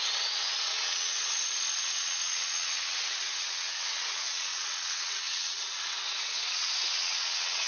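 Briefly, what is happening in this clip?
Super stock diesel 4x4 pulling truck running hard under load on the pull, a loud steady engine and exhaust noise.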